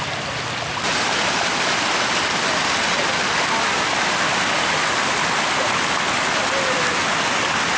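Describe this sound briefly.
Floodwater rushing through a washed-out street, over and under broken asphalt.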